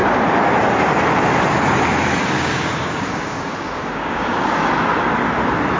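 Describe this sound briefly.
Road traffic on a nearby road: a steady noise of passing cars that swells and fades.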